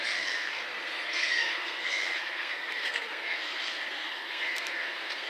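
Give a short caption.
A large flock of birds calling at once: a dense, unbroken chatter of short overlapping calls.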